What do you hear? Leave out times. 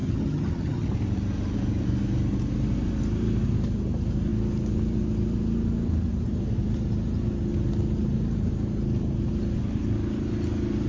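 ATV engine running steadily at low revs, a continuous rumble whose pitch shifts up and down a few times with the throttle.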